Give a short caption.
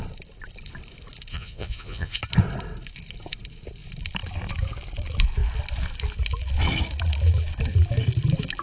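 Underwater sound picked up by a diver's camera: muffled water movement and bubbling in low swells, broken by three sharp knocks.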